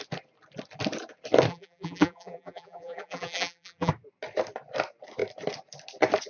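Wrapper of a pack of football trading cards being torn open and crinkled by hand: a string of irregular crackling rustles.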